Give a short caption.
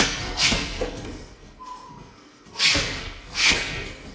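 Gloved punches landing on a hanging heavy punching bag.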